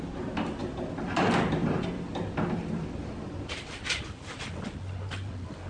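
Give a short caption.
Knocks and clicks of the plastic casing and parts of an evaporative air cooler being handled.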